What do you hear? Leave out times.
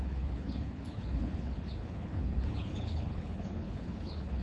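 Steady low background rumble with small bird chirps scattered over it.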